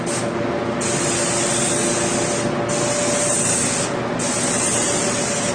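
Airbrush spraying paint in a steady hiss, broken by four short pauses, with a faint steady hum underneath.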